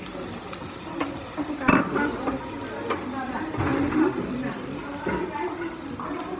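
Wooden spoon stirring and scraping in a stainless steel saucepan, with a few sharp knocks against the pot, the loudest about one and a half seconds in, over a steady hiss.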